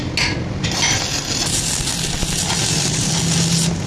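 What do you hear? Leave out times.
Metal clinking and scraping, as of tools and steel parts knocking together, over a steady low hum.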